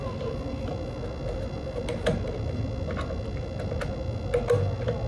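Small screwdriver working screws in the plastic cyclone housing of a Dyson V8 stick vacuum: a scatter of light clicks and ticks, with two sharper clicks near the end.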